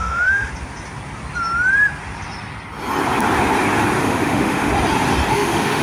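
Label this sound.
bird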